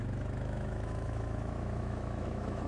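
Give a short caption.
Yamaha Kodiak ATV's single-cylinder engine running under load while plowing snow, its pitch rising and falling several times as it speeds up, slows and reverses direction.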